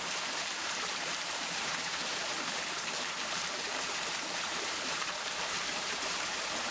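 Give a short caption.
Thin streams of fountain water trickling and splashing down over rocks: a steady, even rush of falling water.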